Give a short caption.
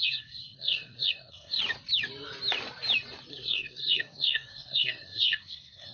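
Chicks peeping.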